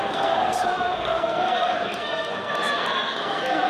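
Boxing crowd of many voices shouting and calling out over one another, with no single voice standing clear.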